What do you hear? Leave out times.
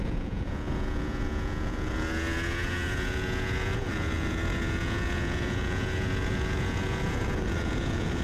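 Yamaha R3's 321 cc parallel-twin engine through a full-system Leo Vince exhaust, heard from the rider's seat while riding: the note climbs in pitch and drops back at each gear change.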